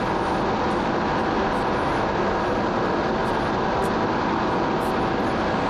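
Kawasaki SX-R 1500 stand-up jet ski running steadily at speed: a loud, even engine and pump noise mixed with the rush of water under the hull.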